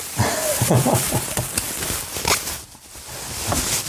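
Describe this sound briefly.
Plastic wrap crinkling and rustling as it is pulled off a vacuum-compressed stack of foam panels, which expand as the seal is released.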